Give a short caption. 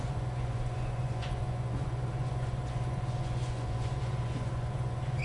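Steady low hum of the indoor sports hall, with a few faint knocks and short rubber-sole squeaks on the wooden court floor.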